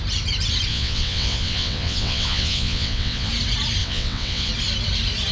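A large flock of birds chattering and chirping continuously, many voices overlapping, as they settle in to roost at dusk. A steady low rumble runs underneath.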